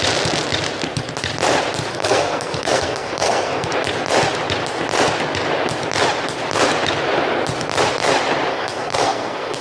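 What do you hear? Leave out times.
Consumer firework batteries (cakes) firing.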